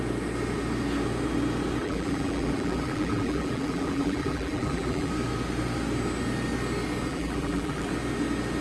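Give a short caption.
Steady mechanical hum of a powered-up CNC tool and cutter grinder standing idle, with a few faint ticks.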